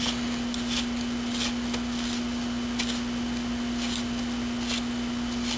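A 29/64-inch drill bit twisted by hand in a hole in a router's plastic case, scraping and shaving the plastic in short, irregular strokes. A steady low hum runs underneath.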